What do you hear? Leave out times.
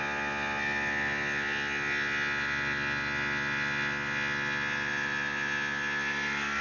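Tormach CNC mill cutting aluminium with a Shear Hog indexable cutter and chattering.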